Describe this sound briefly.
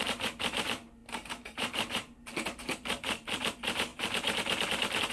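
Typewriter keys clacking in quick, unbroken runs.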